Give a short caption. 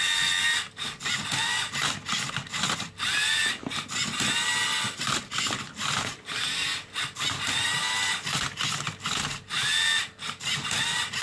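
LEGO Mindstorms EV3 motors of a MindCub3r robot turning and flipping a Rubik's cube.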